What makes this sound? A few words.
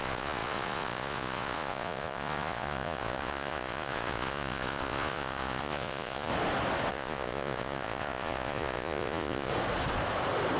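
ocean surf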